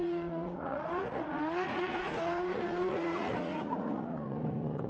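Drift cars sliding in tandem: engines revving high, their pitch rising and falling as the throttle is worked, over tyres screeching.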